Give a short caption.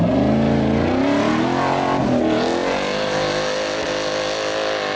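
Off-road race rig's engine revving hard while its tyres churn through deep snow. The pitch climbs and falls repeatedly as the throttle is worked.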